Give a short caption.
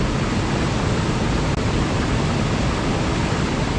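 Small forest waterfall and mountain stream rushing over rocks, a steady full rushing of water.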